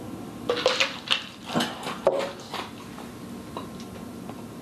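Tableware knocking and clinking as a plastic cup is set down on the table and food is handled on a plate. A cluster of sharp knocks comes from about a second in to nearly three seconds in, over a steady low hum.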